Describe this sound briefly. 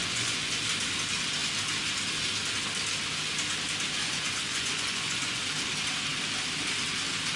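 N-scale model trains running through a staging yard and helix.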